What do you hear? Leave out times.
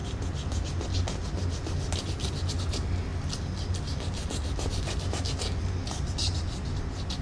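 Fillet knife scraping through a red drum's flesh, along its bones and scaly skin, as a fillet is cut away: runs of small rapid scratchy clicks with short pauses.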